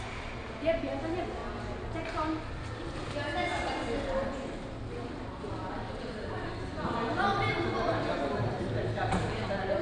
New Taipei City Government, Taiwan - Walking in the City Hall lobby
Walking in the City Hall lobby